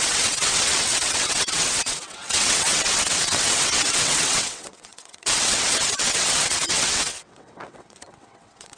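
Trigger spray bottle spraying water onto a plastic headlight lens to wet it for sanding, in three spells of steady hiss, each two to three seconds long, with brief pauses between.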